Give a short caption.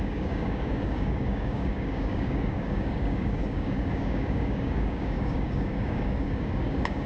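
Steady cabin noise of an Airbus A319 airliner on its landing approach: the jet engine and rushing airflow heard from a window seat beside the engine, a deep, even rush.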